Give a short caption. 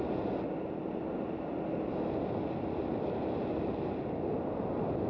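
KTM 990 Adventure's V-twin engine running at a steady cruise under a steady rush of wind over the microphone.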